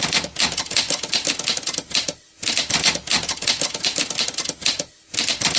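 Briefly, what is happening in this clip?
Typewriter keys clacking in quick strokes, in five runs of typing separated by short pauses.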